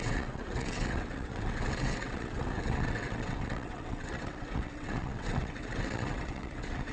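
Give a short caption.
Electric hand mixer running, its twin wire beaters whisking eggs to a froth in a bowl.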